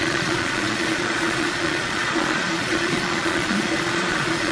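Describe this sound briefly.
Desktop 3D printer at work: its stepper motors whine in tones that break and shift as the print head moves, over a steady mechanical whir.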